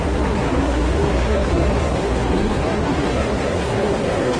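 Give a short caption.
Loud, steady rumble and clatter of a Union Pacific freight train's covered hoppers and boxcars rolling past at close range, steel wheels running on the rails.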